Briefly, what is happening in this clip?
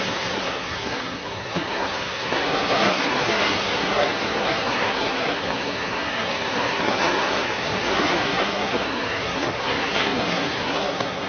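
Gulf beach surf washing in and out in slow swells, with wind rushing on the microphone.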